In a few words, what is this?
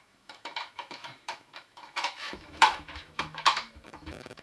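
plastic parts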